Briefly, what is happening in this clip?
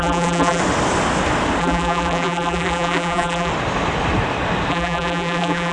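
Electric trains running past on the multi-track line, a steady dense rumble of wheels on rails.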